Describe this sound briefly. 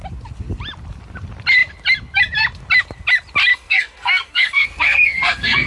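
A pack of young podenco hounds yelping and giving tongue while hunting through bramble thickets.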